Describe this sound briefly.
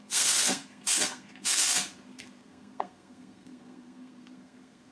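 Four short hissing blasts from a can of compressed air, the first swelling up and the rest starting abruptly, blowing wet alcohol ink across the paper. A few light clicks follow.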